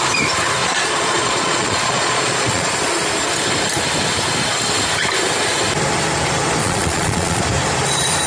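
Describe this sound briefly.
Spray gun hissing in on-and-off bursts as paint is sprayed onto a car brake disc, over a steady hum.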